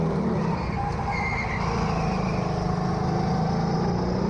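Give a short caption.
Go-kart motor heard from on board, its pitch rising and falling as the kart speeds up on the straights and slows for the corners, with short tyre squeals in the turns.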